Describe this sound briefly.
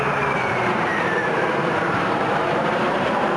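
Three twin-engine F/A-18 Hornet fighter jets flying past in formation: a loud, steady jet roar with a whine that falls slowly in pitch as they pass.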